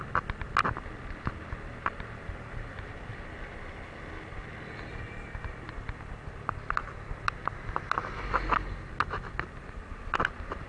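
Steady road and wind noise of a motorcycle ride, broken by sharp knocks and clicks: a few at the start, a scattered run in the second half, and two loud ones near the end.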